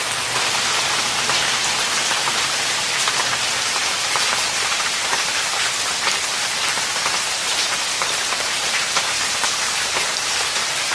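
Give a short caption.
Heavy rain falling steadily on wet ground and standing water.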